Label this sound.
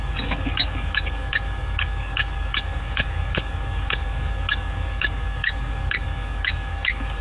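bird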